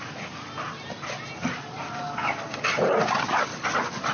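Two boxer dogs vocalizing as they play rough: short whines, then a louder burst of barking about three seconds in.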